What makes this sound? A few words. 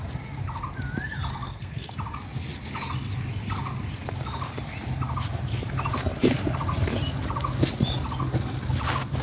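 animal call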